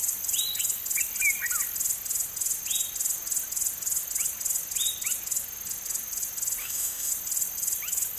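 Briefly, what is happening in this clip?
Insects chirring in a fast, even pulse.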